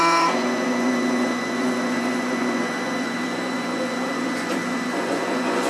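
Trinity Labs Aluminatus 3D printer printing its slow first layer, its stepper motors and lead screws moving the print head with a steady whine. A stack of higher tones in the first half-second gives way to steadier, lower tones as the head changes its moves.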